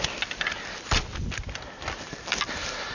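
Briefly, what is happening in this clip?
English longbow (warbow) shot in rapid succession.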